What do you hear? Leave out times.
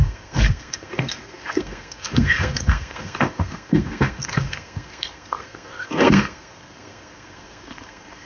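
Scattered knocks, taps and shuffling of a person getting up from a chair and moving about.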